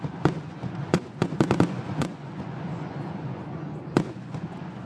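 Fireworks going off: a quick string of sharp bangs and pops in the first two seconds, then a steady hiss, and a single loud bang just after four seconds in.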